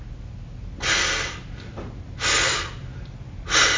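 A man breathing hard: three short, forceful breaths about a second and a half apart while he holds a stick pressed overhead under muscular tension.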